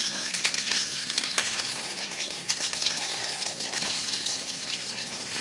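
Cooking juices from a pot roast pouring out of a tilted slow cooker crock into a pot below: a steady splashing trickle with many small drips and clicks.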